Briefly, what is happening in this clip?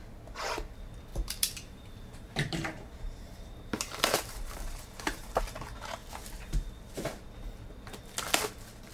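Sealed cardboard trading-card boxes and their plastic wrap being handled and torn open, with foil card packs rustling as they come out: a string of short crinkles, taps and clicks.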